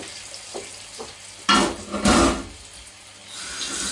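Pork loin slices sizzling quietly in a hot frying pan. About halfway through come two loud clattering knocks, and near the end a kitchen tap starts running.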